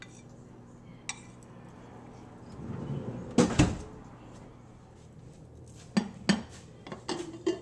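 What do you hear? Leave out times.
Glass kitchenware and a spatula clinking and knocking in scattered, irregular strikes.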